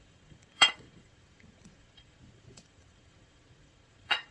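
Three faint, sharp clinks from handling a glass mixing bowl with a hand mixer's steel beaters in it: one about a second in, then two in quick succession near the end. The mixer itself is not running.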